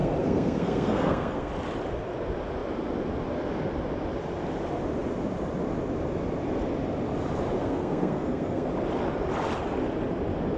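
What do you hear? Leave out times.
Surf washing and breaking in the shallows, with wind buffeting the microphone.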